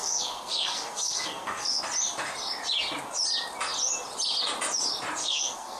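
Songbirds chirping: short high notes that slide downward, about two a second, going on throughout.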